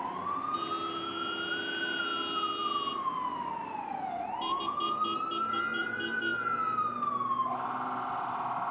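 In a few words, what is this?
siren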